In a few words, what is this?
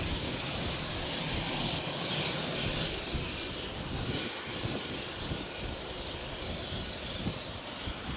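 turboprop aircraft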